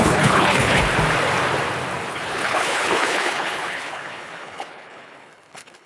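A surf-like wash of noise at the end of the track, fading steadily to silence about five seconds in.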